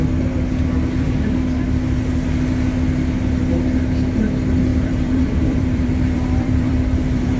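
A river cruise boat's engine running steadily: a constant low rumble with a steady hum that does not change.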